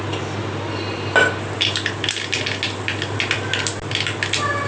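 Mustard seeds popping and crackling in hot oil in an aluminium kadai: a rapid, irregular run of sharp pops from about one and a half seconds in. A single metallic clink with a short ring comes about a second in.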